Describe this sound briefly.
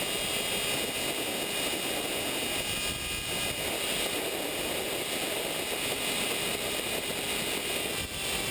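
An FPV RC airplane's motor and propeller heard from the onboard camera in flight: a steady high whine over loud rushing wind as the plane climbs.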